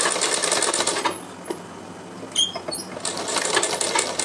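Sewing machine stitching lace onto fabric at a rapid, even rhythm. It stops about a second in, a few light clicks follow, and then it starts stitching again about three seconds in.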